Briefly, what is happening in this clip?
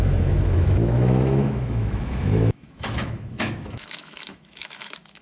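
Road vehicle engine running steadily.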